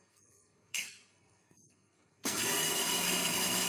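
Electric mixer grinder with a steel jar switched on about two seconds in, its motor starting abruptly and running loud and steady as it grinds a thick peanut chutney. A single sharp knock comes about half a second in.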